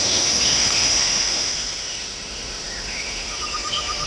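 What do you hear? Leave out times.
Rural outdoor ambience.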